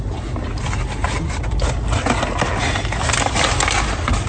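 Close-up chewing of a crispy fried chicken sandwich, with small crackles and clicks that grow busier after about a second and a half, over a low steady rumble in the car's cabin.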